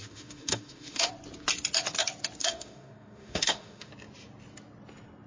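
Sharp metallic clicks from a socket wrench being worked on a mounting bolt in the engine bay, coming in short, irregular runs. They stop about three and a half seconds in.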